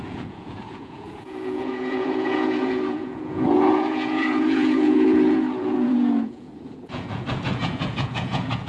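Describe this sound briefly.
Steam locomotive chuffing at a steady beat while blowing its whistle.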